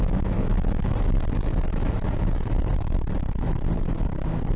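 Steady, loud rumble of a car driving at speed, heard from inside the cabin: road, wind and engine noise, distorted by an overloaded microphone. It neither rises nor falls, with no revving or passing sound.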